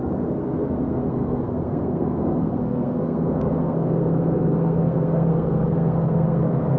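Computerized quilting machine running, a steady mechanical hum that grows a little louder about two and a half seconds in.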